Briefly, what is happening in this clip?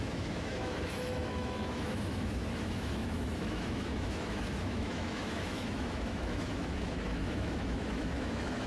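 Double-stack intermodal container cars rolling past on the track: a steady rumble and clatter of steel wheels on the rails.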